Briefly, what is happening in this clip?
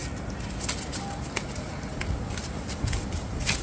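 A sheet of paper being folded, creased and tucked by hand: irregular crinkles and rustles, with a steady low background rumble.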